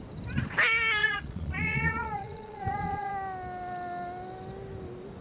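Stray cat screeching loudly for under a second, about half a second in, then a long drawn-out yowl that slowly falls in pitch and fades over about three and a half seconds: the defensive cry of a cat hit by a surprise attack from a dominant boss cat.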